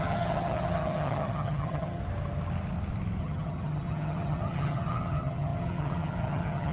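Several figure-8 'train' race cars running together around an asphalt track: a steady low engine drone with a wavering higher whine over it.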